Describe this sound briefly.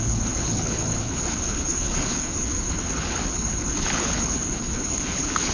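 Insects, crickets or the like, chirring in one steady high-pitched tone.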